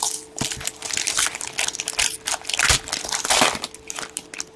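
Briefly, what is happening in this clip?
Foil wrappers of Panini Select soccer card packs crinkling and tearing as they are ripped open and handled, a run of sharp crackles in clusters with a couple of brief quieter spells.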